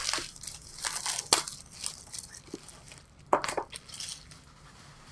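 Plastic wrap crinkling and tearing as a sealed box of baseball cards is opened, in a few short rustling bursts with the loudest at the very start.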